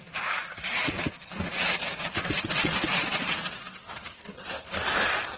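Granulated sugar pouring from a plastic packet into a plastic tub, the bag crinkling as it is shaken out, in several bursts of hiss.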